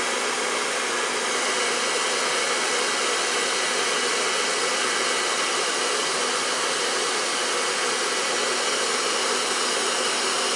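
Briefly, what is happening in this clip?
Hand-held blow dryer running steadily, a continuous rush of air over a constant motor hum, blowing hot air down onto wax crayons to melt them.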